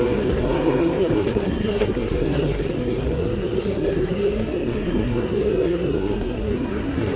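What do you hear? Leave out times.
Steady low rumble of room noise in a large museum hall, with a few faint clicks.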